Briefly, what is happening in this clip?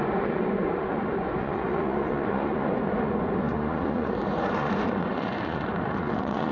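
Avro Vulcan XH558's four Rolls-Royce Olympus turbojets in a loud fly-past with the Vulcan howl.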